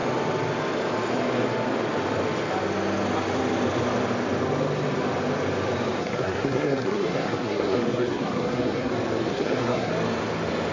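Hydraulic pump of a 1:12 scale radio-controlled Liebherr 942 crawler excavator running steadily while the arm and bucket dig. Its hum holds several tones that come and go and shift as the hydraulics work.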